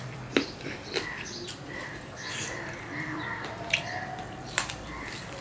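Fingers mixing rice and curry on a steel plate, with wet squishing sounds and chewing, punctuated by four sharp clicks.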